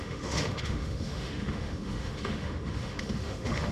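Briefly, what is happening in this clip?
Water rushing and lapping along the hull of a Hobie Pro Angler 14 fishing kayak under way, with small irregular splashes and wind buffeting the microphone.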